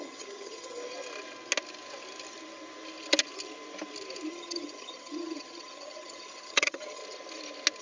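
Several sharp knocks and clicks, a second or more apart, from the wooden frame of a sofa bed being handled and fitted, over a faint background of wavering voice-like sounds and a steady thin tone.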